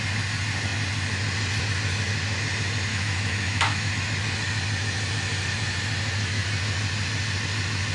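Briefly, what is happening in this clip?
Steady rushing of a burning glassblowing bench torch together with the studio's ventilation fan, with a constant low hum.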